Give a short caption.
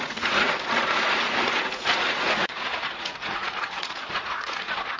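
Tap water pouring into a steel bowl of live mussels while hands rub the shells together.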